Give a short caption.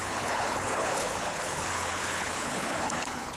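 Road traffic noise: a steady rush that swells slightly and fades.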